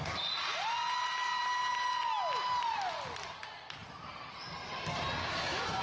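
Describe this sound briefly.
Volleyball being played in an echoing gym: ball hits and thuds over a constant murmur of spectators talking and calling out.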